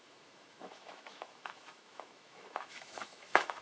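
Scattered light clicks and taps from hands handling wires and tools, getting louder and closer together near the end.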